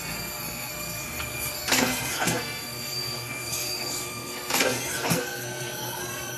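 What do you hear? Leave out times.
DNP DS-RX1 dye-sublimation photo printer running.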